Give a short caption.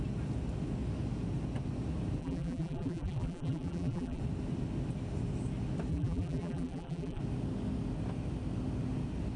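Cabin noise inside an Airbus A321neo in flight: a steady low rumble of airflow and its Pratt & Whitney PW1100G geared turbofan engines, with two steady hums running through it.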